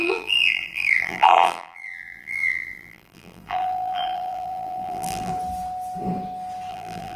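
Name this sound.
dog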